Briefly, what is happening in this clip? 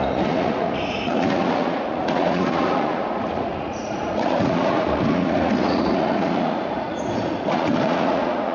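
Racquetball rally: a string of sharp, irregularly spaced hits as racquets strike the ball and the ball bangs off the court walls.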